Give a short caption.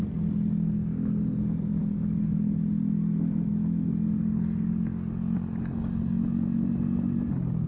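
Motorcycle engine running steadily at road speed, heard from on the bike, with rushing wind.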